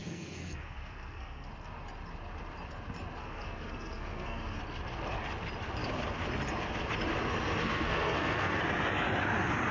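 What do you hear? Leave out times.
Sled-dog team and sled passing close: a rushing hiss of sled runners and paws on packed snow that grows steadily louder as the team approaches.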